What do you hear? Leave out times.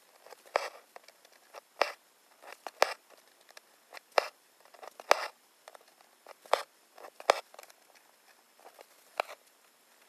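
A hand-embroidery needle and thread working through fabric held taut in an embroidery hoop.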